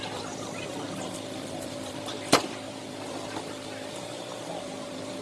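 A vehicle engine runs steadily under faint voices, with one sharp bang about two and a half seconds in.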